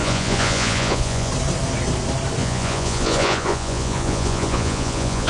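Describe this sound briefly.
Steady low kitchen hum under small clicks and scrapes of food being handled on the burger press plate.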